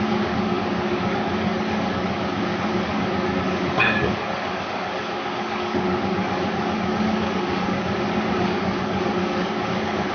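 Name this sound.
air compressor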